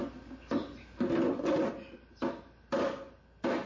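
A heavy chopping knife hacking into the hard plastic of a portable jacuzzi pump unit: about six sharp chops, roughly one every half second, one of them followed by a short clatter.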